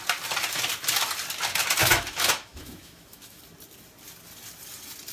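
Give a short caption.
Packaging of frozen puff pastry sheets rustling as it is opened and sheets are pulled out.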